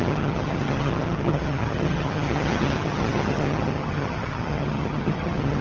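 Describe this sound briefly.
Whitewater rapid rushing loudly and steadily around an inflatable raft, with a few sharp splashes as waves break over it.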